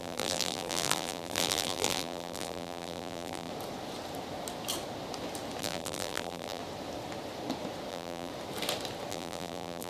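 Crackling of chip bags being handled and crisp chips being crunched, in a cluster of crackles in the first two seconds, scattered clicks, and another cluster about nine seconds in, over a steady hiss.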